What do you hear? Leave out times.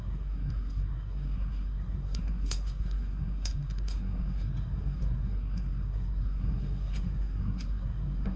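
Small repair tools clicking and tapping against laptop parts.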